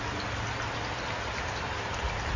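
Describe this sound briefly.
Steady rain falling.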